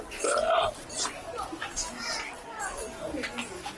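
A man's burp about half a second in, after a swig of cola.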